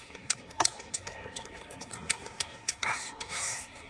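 Close-up chewing and mouth clicks from a person eating, with scattered sharp small clicks and a short audible breath about three seconds in.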